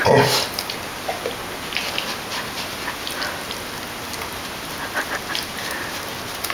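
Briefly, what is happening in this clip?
Mostly quiet.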